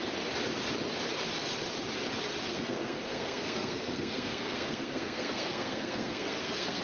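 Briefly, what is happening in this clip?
Freight train of covered hopper cars rolling past at speed: a steady rumble of steel wheels on rail with a continual clickety-clack of the wheels striking rail joints.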